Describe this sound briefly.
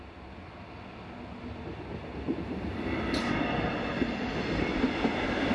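A DB Regio double-deck passenger train approaching along the rails, growing steadily louder as it nears.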